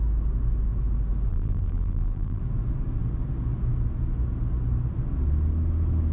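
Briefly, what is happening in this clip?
Inside the cabin of a 2022 Proton Iriz with a 1.6-litre petrol engine and CVT on the move: steady low road and engine rumble.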